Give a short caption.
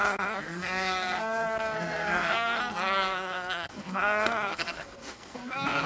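Sheep bleating repeatedly, long quavering calls one after another.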